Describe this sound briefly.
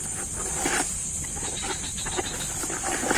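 Steady high-pitched chorus of night insects, with scattered clicks and rustles of movement through brush.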